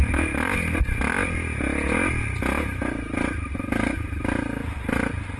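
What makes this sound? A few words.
dirt bike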